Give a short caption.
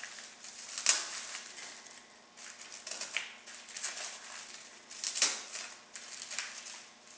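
Metallic foil and cello lace crinkling and rustling in irregular bursts as foil poofs on wooden picks are handled and pushed into a styrofoam disc. A steady low hum runs underneath.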